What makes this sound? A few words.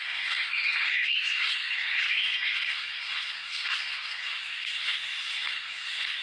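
birdsong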